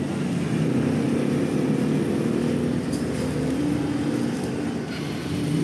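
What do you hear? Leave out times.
Steady low engine rumble, like motor traffic running close by.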